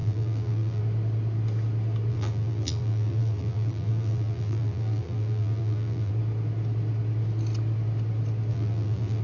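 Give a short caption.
Steel tweezers handling the small driver pins and springs of an Assa Twin 6000 lock.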